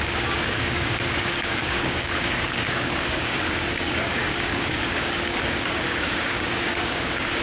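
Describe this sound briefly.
A steady hiss with a faint steady hum underneath and scattered faint ticks.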